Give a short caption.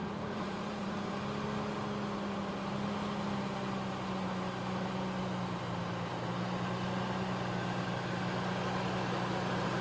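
1970 Brockway 361 dump truck's diesel engine running at low speed as the truck rolls slowly toward and past, growing louder as it nears.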